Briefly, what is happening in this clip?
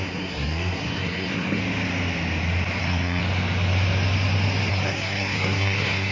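Heavy diesel engines of a coach bus and a truck running on a steep mountain road.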